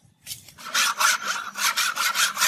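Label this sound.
metal filing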